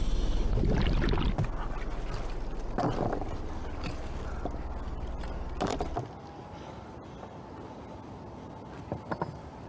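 Low underwater rumble and water wash, louder in the first second and a half, with a sharp knock about three seconds in and another about six seconds in, where the rumble cuts off. After that a quieter water-surface ambience, with a quick pair of clicks near the end.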